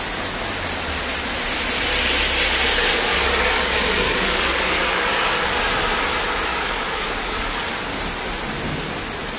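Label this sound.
rain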